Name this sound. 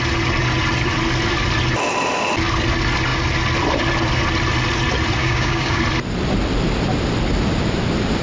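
ambient noise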